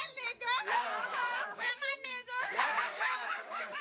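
Several women's voices at once: excited shouting, talking over one another and laughing, high-pitched and overlapping.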